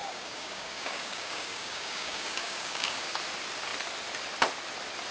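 Steady, even hiss of rainforest background noise, with a brief faint call right at the start and one sharp knock about four and a half seconds in.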